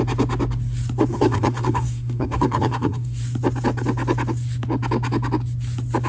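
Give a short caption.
A coin scratching the scratch-off coating from a National Lottery scratchcard, in quick back-and-forth strokes. The strokes come in short bouts with brief pauses between them as each number panel is uncovered.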